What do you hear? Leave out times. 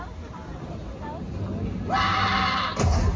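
Stunt show over a low rumble and faint distant voices.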